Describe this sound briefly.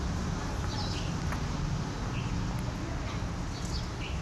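Scattered short, high chirps of small birds over a steady low outdoor rumble.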